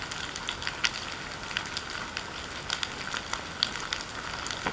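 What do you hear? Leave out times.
Underwater background crackle on the seabed: a steady fizz of many tiny clicks and ticks.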